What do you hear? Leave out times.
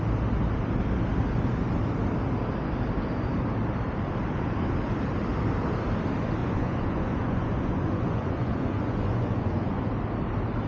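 Steady road traffic noise with a constant low hum.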